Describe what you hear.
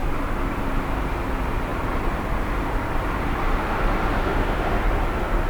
Soundscapes > Urban
AMBTown Quiet street between apartments with a few pedestrians, in the morning, Karlskrona, Sweden
Recorded 08:33 07/05/25 Not that much activity in this street. A few pedestrians pass, in the beginning a bicyclist. A light breeze is heard in the first two minutes. The only car sounds are distant or occasional cars turning on a nearby street, also a garbage truck There’s also some common birds like crows and seagulls. Zoom H5 recorder, track length cut otherwise unedited.
Ambience, Background, Birds, Breeze, Car, Crow, Dove, Field-Recording, Garbage, Karlskrona, Morning, Pedestrians, Quiet, Seagull, Street, Sweden, Town, Truck, Urban, Walking